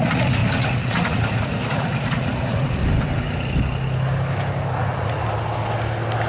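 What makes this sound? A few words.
jeep engine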